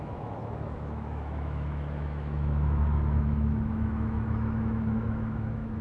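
Low, steady engine hum of a motor vehicle, growing louder a couple of seconds in and easing off toward the end.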